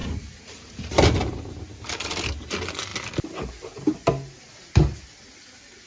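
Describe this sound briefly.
Knocks and plastic clatter of a freezer and a refrigerator's crisper drawer being handled and opened.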